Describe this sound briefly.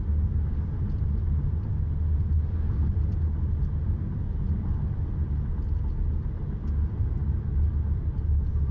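Steady road rumble and tyre noise of a car driving at highway speed, heard from inside the cabin.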